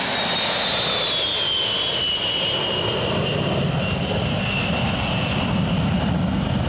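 KC-135 Stratotanker's four jet engines in a very low flyby, loud. A high whine falls slowly in pitch as the tanker passes and moves away, and a low rumble grows stronger in the second half.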